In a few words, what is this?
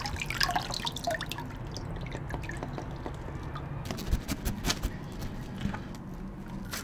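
water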